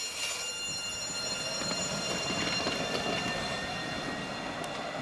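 Alstom Citadis 402 tram rolling along its rails, a low rumble of wheels on track growing slowly louder, with a thin steady high whine over it.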